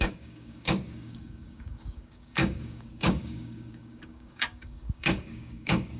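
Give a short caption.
Hammer tapping a 1-inch socket to drive the old kingpin bearing inner race out of a Suzuki Jimny's front swivel hub: about a dozen sharp taps, mostly in pairs, with short pauses between.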